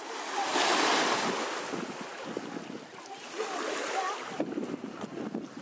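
Small sea waves lapping and washing in the shallows, with wind on the microphone; the wash swells louder about a second in. Faint voices of bathers mix in.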